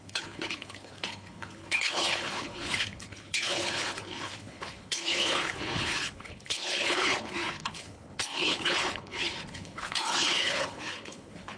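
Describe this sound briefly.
Long-handled metal spatula stirring and scraping chicken pieces through thick masala in an iron kadai.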